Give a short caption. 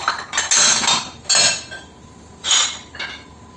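Metal parts from dismantled motors being dropped into a wire-mesh metal basket, clattering and clinking in about a dozen separate bursts over the first three quarters.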